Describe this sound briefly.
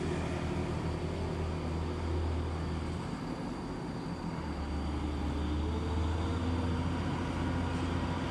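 Nissan Diesel dump truck's diesel engine running loud as it passes close by.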